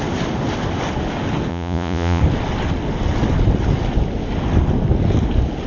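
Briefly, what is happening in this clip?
Ocean surf washing up the beach, with wind buffeting the microphone in uneven gusts.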